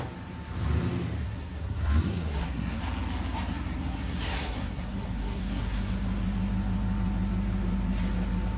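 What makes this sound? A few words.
car engine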